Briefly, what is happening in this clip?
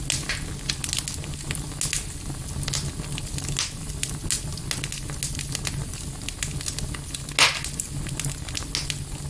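Wood campfire burning: frequent small crackles of the logs over a low, steady rumble.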